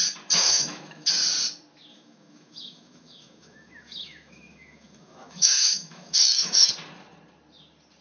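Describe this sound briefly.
Dusky lory calling: short, shrill calls in runs of several.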